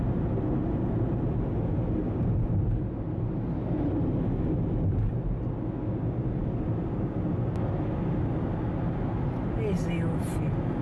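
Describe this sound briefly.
Steady road and engine noise of a car cruising on a highway, heard from inside the cabin, with a few faint clicks.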